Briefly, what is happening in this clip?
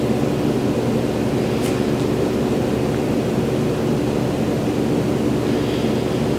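Steady room tone: a constant low hum under an even hiss.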